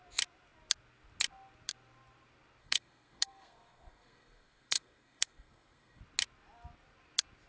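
Computer mouse button clicking: about eleven sharp clicks, mostly in pairs about half a second apart, as windows are dragged and a button is clicked.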